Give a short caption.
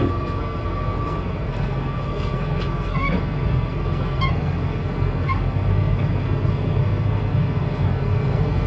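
Diesel railcar running at the platform.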